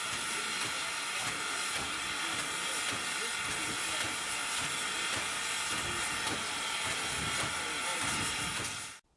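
Standing Norfolk & Western No. 475 steam locomotive venting steam in a steady, loud hiss, with people's voices faint beneath it. It cuts off suddenly near the end.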